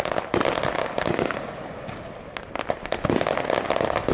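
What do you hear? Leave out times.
Fireworks display.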